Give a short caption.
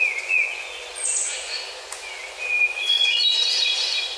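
Hermit thrush singing.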